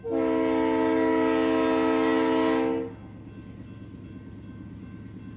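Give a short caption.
Diesel freight locomotive's multi-note air horn sounding two long blasts, one short and one long, the standard grade-crossing signal, over the rising rumble of the approaching train. The last blast sags slightly in pitch as the locomotive passes, and the rolling rumble of the tank cars follows.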